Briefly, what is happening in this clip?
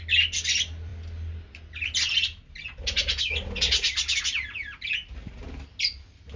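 A flock of budgerigars chirping and chattering in many short calls, with a few bouts of wing flapping.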